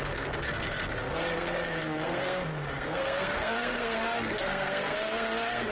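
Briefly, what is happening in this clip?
Rally car engine heard from inside the cockpit.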